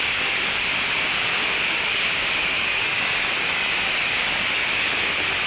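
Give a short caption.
Radio-control trainer plane's engine and propeller running steadily, loud and close to the onboard camera, heard as an even, unbroken hissing drone with a faint steady tone underneath.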